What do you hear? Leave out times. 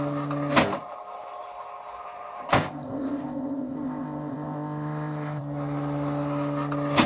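Brother EP-44 printer/typewriter printing line after line.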